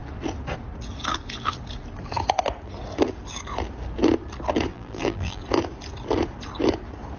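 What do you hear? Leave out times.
A person biting and chewing a chunk of hard, clear ice: an irregular, rapid run of sharp cracks and crunches as pieces break off and are crushed between the teeth.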